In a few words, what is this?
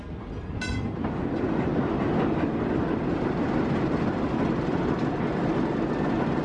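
train horn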